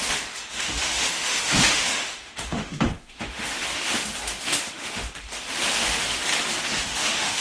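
Clear plastic protective wrap rustling and crinkling as it is pulled off a new mountain bike frame, with a few short knocks.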